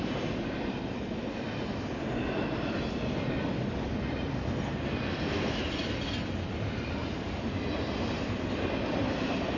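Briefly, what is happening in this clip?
A long freight train's cars rolling past steadily, the wheels clicking over the rail joints.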